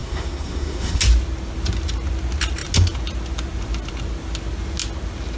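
Maltese dog eating dry kibble from a small bowl: irregular soft crunches and clicks, with three louder clicks spread through it.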